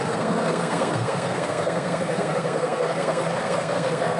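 Outboard motor idling with a steady, even hum.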